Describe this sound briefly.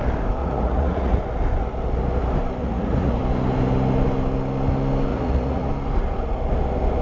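Yamaha Tracer 9 GT's three-cylinder engine running while the motorcycle is ridden along.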